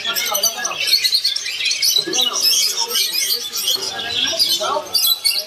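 A flock of caged budgerigars chirping and chattering together: a dense, continuous mass of short high chirps, with voices mixed in underneath.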